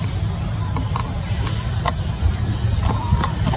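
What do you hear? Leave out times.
Forest ambience: a steady high-pitched insect drone over a low rumble, with a few faint chirps and small clicks.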